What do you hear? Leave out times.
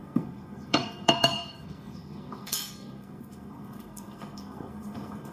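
Hands squishing raw chicken pieces through a wet chermoula marinade in a glazed ceramic bowl.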